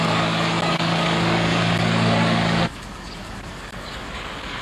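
A steady mechanical drone, several low hum tones over a broad hiss, that cuts off abruptly about three seconds in. A quieter, even outdoor background noise follows.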